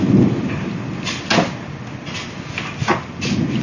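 A handful of irregular light taps and knocks over a faint steady background, the sharpest about one and a half seconds in.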